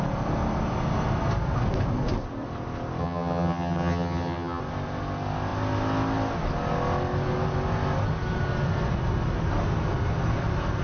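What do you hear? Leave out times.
The 4.3-litre V8 of an Aston Martin V8 Vantage N24 race car, heard from inside the cockpit, pulling hard through the gears. The engine note climbs in pitch between shifts.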